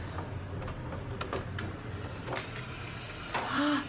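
Steady low rumble of a handheld camera being carried through a doorway, with several sharp clicks and knocks and a short pitched sound near the end.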